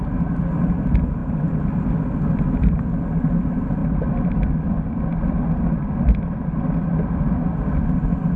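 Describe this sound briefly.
Wind rumbling steadily on the microphone of a bike-mounted camera on a road bike riding at speed in a group, with road and tyre noise underneath. A few sharp clicks and knocks stand out.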